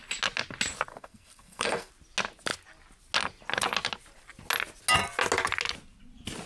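Stones and a steel trowel clinking and knocking together, with some scraping, as mortar is worked and stones are laid: about a dozen sharp clinks at uneven intervals, a few ringing briefly.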